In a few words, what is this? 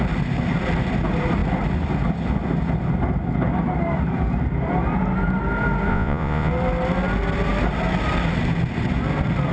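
car engine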